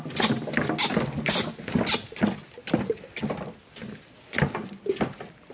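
Footsteps knocking on the wooden planks of a boardwalk, an uneven run of thuds about two or three a second that fade away near the end.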